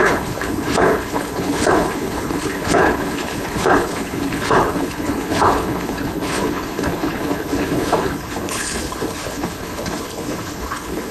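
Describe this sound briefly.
A kitchen knife cutting potatoes on a wooden cutting board.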